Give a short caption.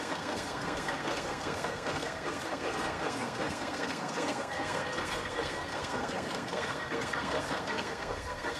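Fowell steam traction engine running under its own steam and moving off slowly: a steady, busy mechanical clatter that keeps an even level throughout.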